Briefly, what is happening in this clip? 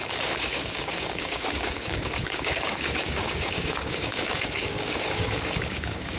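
Footsteps crunching over dry leaves and ballast on a railway track bed, an irregular crackle of small snaps.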